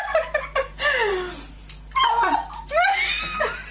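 Women laughing hard in repeated bursts, with high sliding cries of laughter.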